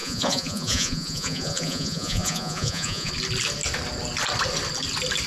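Water sloshing and dripping in a stainless-steel bowl as hands squeeze and rinse shredded vegetable strips, with small scattered splashes.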